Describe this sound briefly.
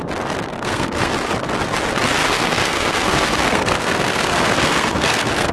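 Strong gusty wind buffeting the microphone, mixed with the jet noise of an Airbus A320-family airliner on approach with its landing gear down as it passes overhead and flies away. The sound swells and dips with the gusts.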